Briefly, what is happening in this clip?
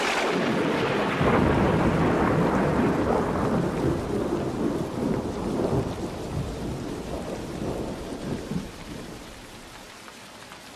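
Steady rain falling.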